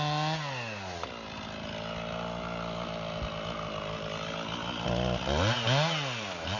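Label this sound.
chainsaw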